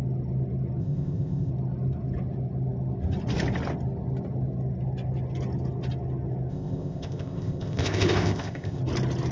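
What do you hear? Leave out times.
Coach bus engine and road noise heard inside the moving cabin: a steady low hum and drone with a few brief rattles.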